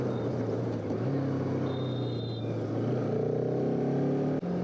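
Bajaj Pulsar RS200's liquid-cooled single-cylinder engine running at steady cruising revs, heard from the rider's seat. Near the end the note breaks for an instant and picks up again at a higher pitch, as with a downshift.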